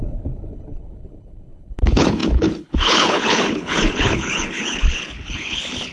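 Arrma Senton 3S electric RC short-course truck driving on snow, its motor running and its tyres churning and scraping through the snow. A muffled low rumble comes first; about one and a half seconds in, a sudden clatter starts a steadier, hissier run of motor and tyre noise.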